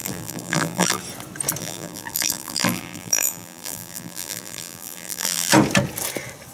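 Metal clicks, clanks and clinks from the steel arms and pins of a ReadyBrute tow bar being handled: pins pulled, lever turned and arm slid out to full length. A short metallic ring sounds a little over three seconds in, and a longer sliding rasp comes a little before six seconds.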